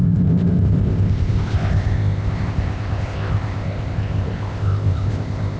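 Street traffic with a motorcycle engine running close by: a steady low rumble.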